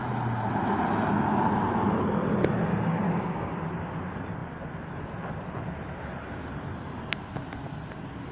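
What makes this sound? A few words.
car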